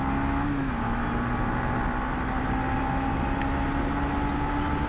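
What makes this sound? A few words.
motorcycle engine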